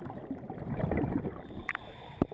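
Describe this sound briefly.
Muffled underwater water noise heard through a waterproof camera housing: sloshing and gurgling bubbles.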